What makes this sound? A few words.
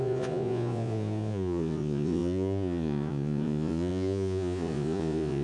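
motorcycle engine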